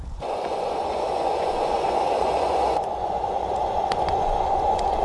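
Wood fire burning in a metal fire pit: a steady hiss with a few sharp crackles.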